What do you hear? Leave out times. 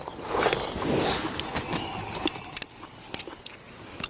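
Someone eating from a small bowl with chopsticks: slurping and chewing.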